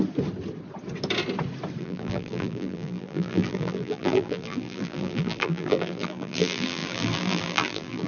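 Seawater lapping and slapping against a small fishing boat's hull, with scattered small knocks and clicks. About six and a half seconds in, a louder hiss lasts about a second.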